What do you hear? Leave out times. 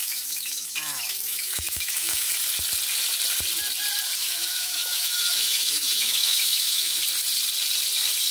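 Whole fish frying in hot oil in a steel wok: a steady sizzle as the fish are laid in with tongs.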